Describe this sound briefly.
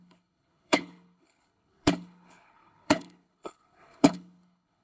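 A long iron tool jabbed down onto an aluminium patch sheet in the bottom of an aluminium cooking pot (dekchi), fixing the patch over a leak in the pot's bottom.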